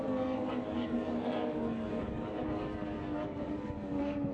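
Outboard engine of a wooden racing powerboat running at high revs as the boat planes past, a steady engine note that dips a little in pitch and then rises again.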